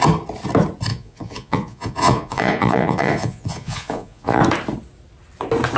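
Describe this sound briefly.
Hand chisel paring a hinge mortise in a walnut box edge in very small bites: irregular clicks and short scrapes of steel cutting and shaving hardwood.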